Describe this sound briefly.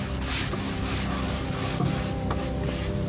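A brush stroking clear coat onto a sanded wooden dresser surface: soft, repeated swishes with a few light taps.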